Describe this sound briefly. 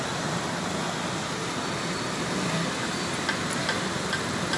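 Steady road traffic noise from the street below, an even rush with a low engine hum running through it.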